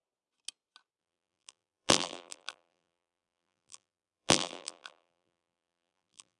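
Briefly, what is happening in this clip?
Suppressed AR-15 rifle with an LMT 14.5-inch monolithic upper firing through an Irregular Defense Hesychia SIXK suppressor.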